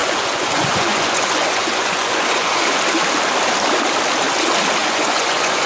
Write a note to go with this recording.
Sounding Lines is a visual art project by Claire Halpin and Maree Hensey which intends to encourage participants to navigate and encounter the River Suir in an innovative and unexpected way. Communities will experience a heightened awareness and reverence for the river as a unique historical, cultural and ecological natural resource. It is designed to take you places you might not otherwise go, to see familiar places in a new light and encourage a strong connectivity to the River Suir through sound and visuals. This project was commissioned by South Tipperary County Council Arts Service and forms part of an INTERREG IVB programme entitled Green and Blue Futures. South Tipperary County Council is one of the partners of this European Partnership Project.